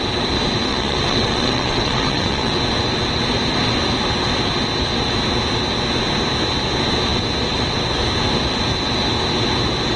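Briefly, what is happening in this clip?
Twin-screw food extruders running on a fried-snack production line, pushing out dough strands: a constant machine drone with a steady high whine over it.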